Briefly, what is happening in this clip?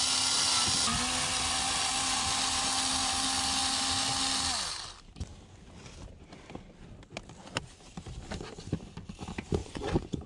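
Cordless electric screwdriver running at a steady whine on the screws of a plastic footwell trim panel.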